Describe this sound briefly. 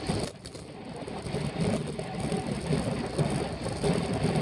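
Wind buffeting a bicycle-mounted camera's microphone at race speed, mixed with tyre noise and rattling from the bike on the road.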